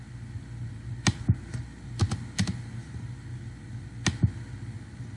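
About nine sharp clicks of a computer mouse and keyboard, several in quick pairs, spread over a few seconds above a low steady hum.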